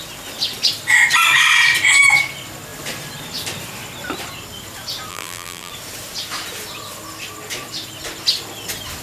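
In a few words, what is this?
rooster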